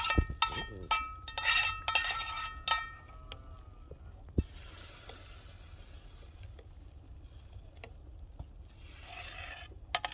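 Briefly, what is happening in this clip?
Metal spoon scraping and knocking against a metal frying pan in quick runs of ringing clinks as fried tomato sauce is scraped off it into a soup pot.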